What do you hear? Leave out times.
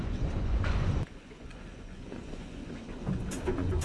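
Wind buffeting a mountain biker's action-camera microphone, mixed with tyre and trail rattle on a dirt descent.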